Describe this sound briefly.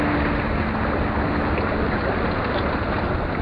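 Steady open-air noise of wind on the microphone and water along a rock breakwater.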